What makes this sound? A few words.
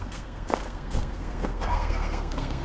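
car engine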